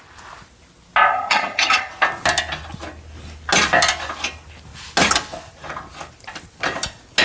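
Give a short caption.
Steel hand wrenches clanking and clinking against the bolts and the steel bull-bar bracket while the bolts are tightened. There are a few sharp metallic knocks, some with a brief ring, and light clicks between them.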